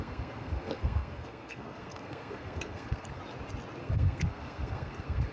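Close-up chewing of crunchy raw vegetables: irregular low mouth thumps and small sharp crunching clicks. Underneath runs a steady hiss of heavy rain.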